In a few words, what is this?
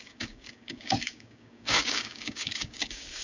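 tarp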